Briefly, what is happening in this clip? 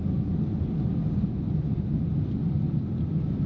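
Boeing 787-10 taxiing, heard inside the cabin: a steady low rumble of the engines and the rolling wheels.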